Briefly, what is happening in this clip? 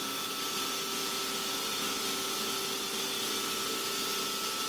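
Hydraulic power unit of a Strippit LVD CNC press brake running steadily at idle, the ram not moving: an even whine of a few held tones over a constant hiss.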